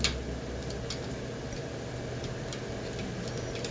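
Small clicks of plastic model-kit armor parts being handled and opened: one sharp click about a quarter second in, then a few fainter ticks, over a steady low room hum.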